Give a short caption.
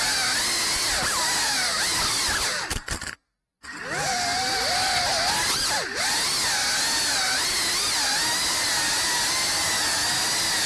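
FPV drone's motors and propellers whining in flight, the pitch wavering up and down with the throttle.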